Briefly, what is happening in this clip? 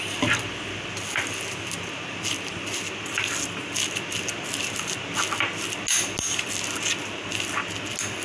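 Light, sharp clicks and clinks, irregular.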